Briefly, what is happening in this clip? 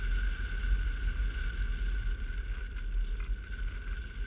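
Airflow buffeting the microphone of a camera mounted on a hang glider in flight: a steady low rumble with a constant high whistle over it.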